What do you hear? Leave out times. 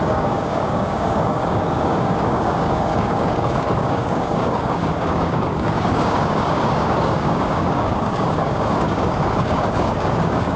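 Steady rush of wind over the microphone and road noise while riding along a street, with a faint engine hum underneath.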